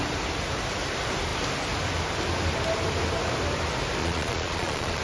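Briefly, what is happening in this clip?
Steady heavy rain falling outside, a continuous even hiss.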